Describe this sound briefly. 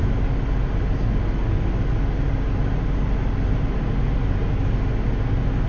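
Steady in-cabin engine and road noise of a Honda S660 being driven, a low, even rumble with no changes in pace.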